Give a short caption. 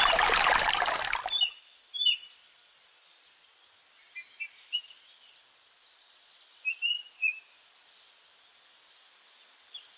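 A thin stream of water pouring from a small pipe into a shallow miniature pond.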